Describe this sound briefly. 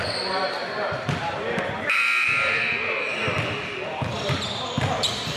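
Indistinct voices of players and officials echoing around a gymnasium, with a basketball bouncing now and then on the hardwood floor.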